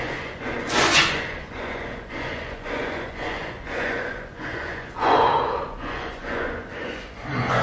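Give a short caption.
A man breathing hard from the exertion of continuous burpees, with a run of short, forceful exhales and gasps.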